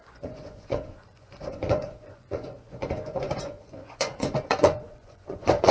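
Metal cover of a breaker panel being unscrewed and lifted off: a run of clicks, taps and metallic knocks, coming thicker and louder near the end as the cover comes free.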